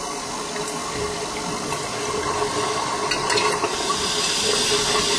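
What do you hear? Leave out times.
Scuba divers' exhaled air bubbles, heard underwater as a steady bubbling hiss.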